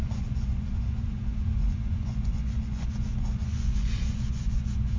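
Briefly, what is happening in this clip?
Pencil scratching on sketchbook paper in short strokes, on and off, as lines are sketched. A steady low hum runs underneath.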